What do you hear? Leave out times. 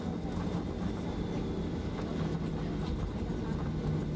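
Boeing 737-800 cabin noise while taxiing: a steady low rumble from the CFM56-7B engines at idle and the wheels rolling on the taxiway, with a faint steady high whine.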